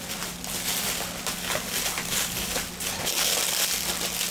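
Black plastic bag crinkling and rustling as hands unwrap a packed lamp from it, in irregular handfuls, loudest about three and a half seconds in.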